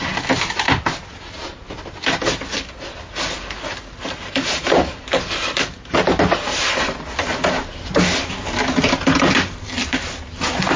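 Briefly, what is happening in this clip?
Car door's grey insulating membrane being peeled off the inner door panel: irregular crinkling and tearing, broken by scattered sharp clicks and taps.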